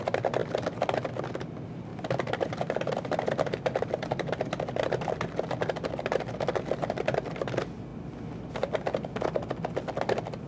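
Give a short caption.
Continuous typing on a Skydigital NKEY 8K membrane keyboard, broken by a few short pauses.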